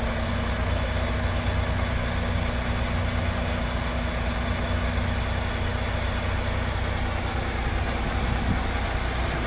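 Heavy diesel engine running steadily at low revs, a low hum with a steady tone over it, getting a little louder near the end.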